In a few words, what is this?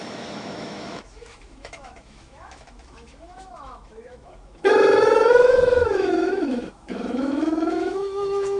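singing voice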